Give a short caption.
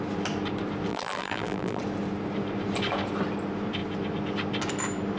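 Metal hand tools clinking and tapping against the cylinder head of a VW 2.0 TDI diesel engine as fittings are worked in and out of the glow-plug holes for a compression test. There is a steady hum underneath.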